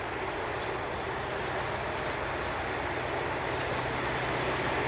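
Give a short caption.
A lashup of Clyde/EMD diesel-electric locomotives hauling a container freight train past.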